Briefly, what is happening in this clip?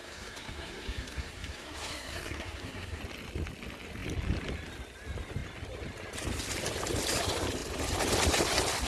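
Mountain bike riding down a dirt trail: tyres rolling over dirt and dry leaves, with the bike rattling and wind rushing over the handlebar microphone.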